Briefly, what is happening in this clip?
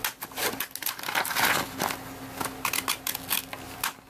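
Decorative-edge craft scissors cutting through a sheet of white paper: runs of short, crisp snips with brief pauses between them.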